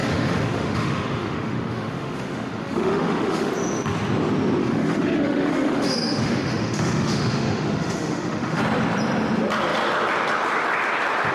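Indoor basketball game: the ball bouncing on the hardwood court, short sneaker squeaks and the voices of players and onlookers, echoing in the gym. About nine and a half seconds in, the noise becomes louder and steadier.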